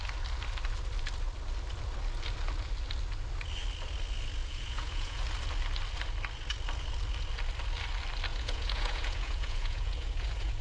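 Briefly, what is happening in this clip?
Wind buffeting the microphone: a steady low rumble with constant fine crackling.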